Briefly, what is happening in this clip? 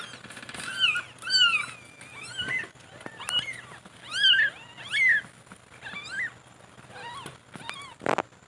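Newborn kittens mewing: many short, high-pitched calls that rise and fall, one after another.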